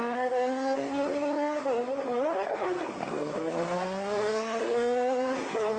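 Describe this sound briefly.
Road-racing motorcycle engine revving hard, climbing in pitch through the gears.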